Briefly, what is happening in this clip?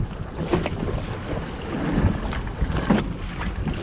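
Wind buffeting the microphone over a steady low rumble on open sea.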